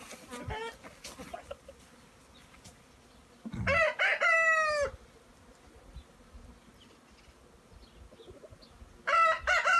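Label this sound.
rooster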